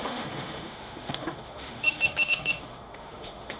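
GoPro Hero5 Black action camera beeping as it powers on: a quick run of about five short, high beeps about one and a half seconds in. Before them come a few small clicks from the camera being handled.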